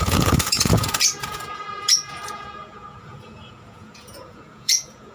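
Lovebird flapping its wings close to the microphone in a loud fluttering burst about a second long, then two short, sharp high squeaks a few seconds apart.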